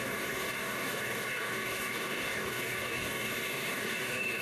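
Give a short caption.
Turbocharged six-cylinder diesel of an International 1206 tractor running steadily under load while pulling a long train of loaded hay racks.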